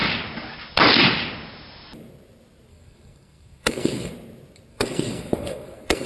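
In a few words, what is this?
rifle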